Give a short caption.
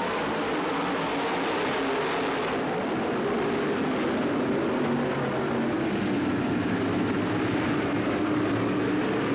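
Modified stock car V8 engines running hard in a race, the engine pitch rising and falling as the cars go around the track.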